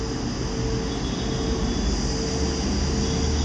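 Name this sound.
background rumble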